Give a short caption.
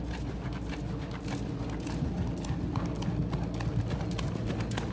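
Hoofbeats of a horse cantering on soft dirt arena footing under a rider, a continuing run of dull thuds.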